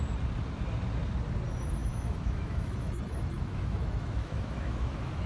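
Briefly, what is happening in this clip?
Steady city traffic noise from cars driving past, with indistinct voices of people nearby.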